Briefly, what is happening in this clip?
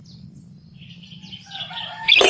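Birds chirping over a faint low hum, broken by several sharp clicks.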